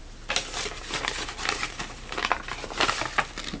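A paper mailing envelope crinkling as it is handled: a run of irregular crackles. The envelope is already torn.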